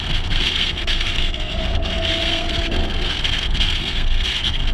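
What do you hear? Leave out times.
Wind buffeting a side-mounted camera's microphone on a moving 1956 Mercedes-Benz 300 SL, with the car's straight-six engine running underneath.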